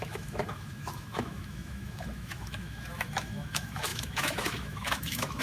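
Low wind rumble on the microphone, with scattered small splashes of water from the paddle and the swimming dog, and a louder burst of splashing near the end.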